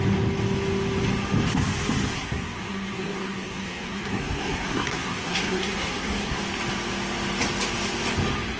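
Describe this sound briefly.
Mercedes Econic refuse truck with a Geesink Norba MF300 body, its hydraulics running with a steady whine and the bin lifters clanking.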